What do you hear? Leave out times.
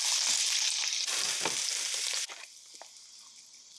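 Breaded schnitzels and mixed vegetables sizzling loudly in hot oil in frying pans, with a few light knocks of a spatula against the pan as the schnitzels are turned.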